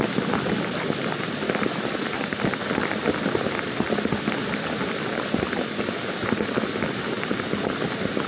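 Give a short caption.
Monsoon rain pouring steadily on forest foliage, with many individual drops hitting close by in sharp ticks over the constant hiss.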